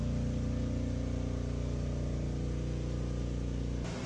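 Ship's engine-room machinery running: a loud, steady low drone made of several even hum tones. About four seconds in, it changes abruptly to a rougher, noisier machinery sound.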